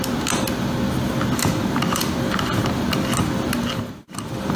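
Scattered light clicks from a Mosler combination lock as its dial is turned and the lock is handled.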